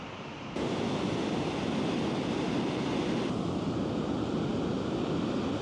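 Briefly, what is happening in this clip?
Sea waves breaking and washing up a sandy beach, a steady rushing surf.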